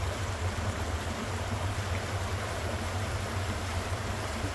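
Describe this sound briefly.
Water rushing steadily down a narrow concrete channel and pouring into a pool, with a low rumble beneath.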